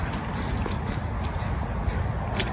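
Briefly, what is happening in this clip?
Child's rubber rain boots stepping and splashing in a shallow muddy puddle.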